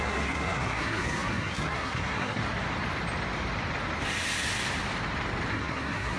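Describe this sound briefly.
Downtown street traffic with a heavy vehicle running close by.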